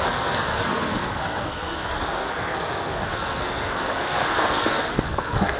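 Small waves washing up on a sandy beach: a steady wash of surf.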